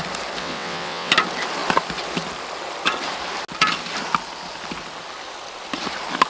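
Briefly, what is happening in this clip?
Fried chicken wings being tossed in chili sauce in a metal wok: a steady sizzle, with irregular sharp clinks and scrapes of metal spatulas against the wok.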